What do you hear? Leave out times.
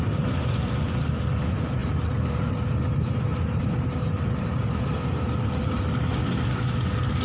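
Long freight train of covered wagons rolling past at steady speed: an even low rumble of steel wheels running over the rails, with a thin steady whine through it.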